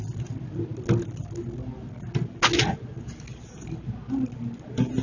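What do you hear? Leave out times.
Close-up eating sounds of phở noodle soup: noodles slurped and chewed, with a few sharp clicks at irregular moments.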